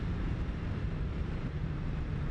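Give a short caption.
Kawasaki Z900's inline-four engine running steadily under way, with wind and road noise.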